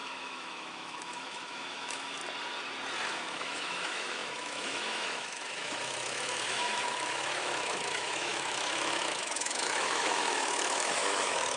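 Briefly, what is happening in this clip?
A vehicle engine running steadily.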